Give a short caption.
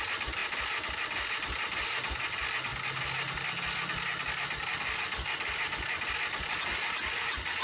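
Honda TRX300EX single-cylinder four-stroke engine being turned over on its electric starter with starting fluid, a steady churning crank with rapid, even pulses that does not catch. Its low compression, about 35 PSI dry, keeps it from firing.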